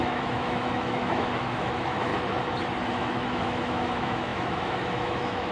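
JR East E531 series electric train running at steady speed, heard from inside the car: an even rumble and rush of wheels on rail with a faint steady hum.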